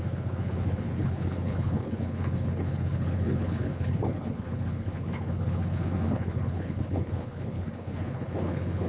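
Fishing boat's engine running with a steady low drone, and a few light knocks about halfway through.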